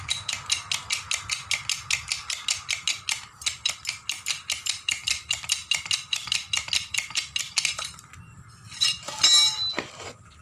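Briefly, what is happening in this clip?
Hydraulic bottle jack being hand-pumped with its lever, a fast, even clicking of pump strokes as the ram rises.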